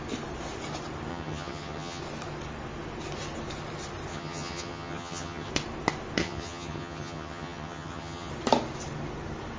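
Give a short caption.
Hard plastic toy doctor-set pieces clicking and tapping as they are handled and set down on a table.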